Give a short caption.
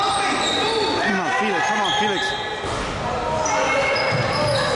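Basketball game in a reverberant gymnasium: a ball dribbling on the hardwood court, sneakers squeaking, and players and spectators calling out.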